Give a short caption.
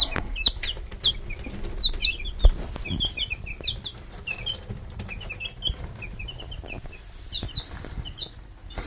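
Baby chicks in a brooder peeping: a steady stream of short, high chirps, several birds at once.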